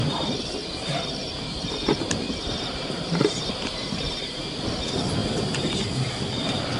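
Insects chirping in steady, evenly pulsed trills throughout, with scattered soft crunches and smacks from lions chewing and tearing at a warthog carcass, a few of them louder about a half, one and a half and three seconds in.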